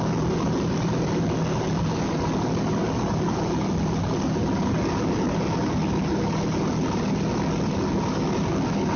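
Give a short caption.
Light aircraft's engine and propeller running steadily in flight, heard loud from inside the cockpit.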